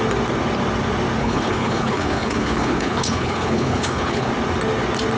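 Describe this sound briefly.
Chewing a peanut-loaded Cloud9 Overload chocolate bar, with a few faint crunchy clicks over a steady low room hum.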